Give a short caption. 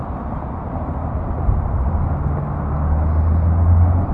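Street traffic.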